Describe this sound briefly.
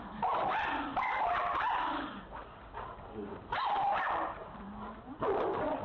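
Dogs barking and yipping as they play-fight, in loud bouts with short breaks between them.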